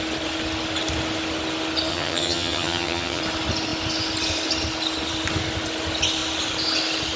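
Basketball being dribbled on a hardwood gym floor with players' sneakers squeaking, over a steady hum.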